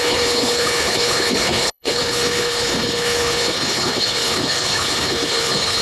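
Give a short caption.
Electric hand mixer running steadily, its wire beaters whipping egg whites in a stainless-steel bowl into meringue as sugar is added.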